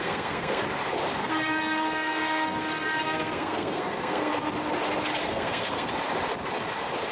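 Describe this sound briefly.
Express train running at speed, with steady wheel-on-rail noise and clickety-clack, while the WAP-4E electric locomotive's horn sounds in repeated blasts.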